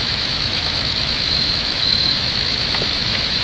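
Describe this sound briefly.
Crickets chirping in a steady, high, finely pulsed trill over faint outdoor background noise.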